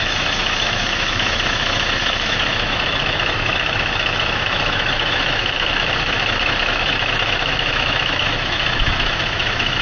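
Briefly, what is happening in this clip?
Cummins 475 hp heavy-truck diesel engine running steadily at idle, shown to be a runner.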